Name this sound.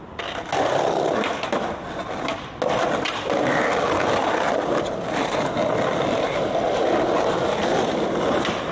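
skateboard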